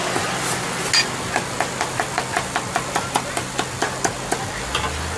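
Meat cleaver chopping crispy roast pork belly on a wooden chopping block: a single knock, then a quick, even run of about fifteen chops, roughly five a second, that fades out near the end.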